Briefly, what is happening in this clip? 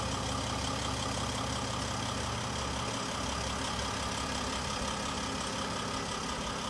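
Mercedes-Benz Sprinter 519 CDI minibus's V6 diesel engine idling steadily.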